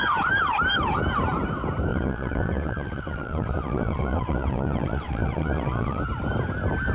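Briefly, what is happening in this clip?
Emergency vehicle sirens from responding fire and EMS units.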